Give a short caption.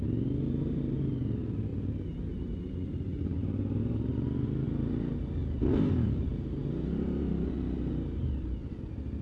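Motorcycle engine heard from on board the moving bike, its pitch rising and falling as the rider accelerates and eases off.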